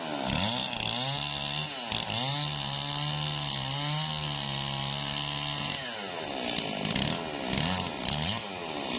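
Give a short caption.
Two-stroke chainsaw running and cutting wood, its engine speed rising and dropping again and again as the chain bites into the logs and branches and is eased off.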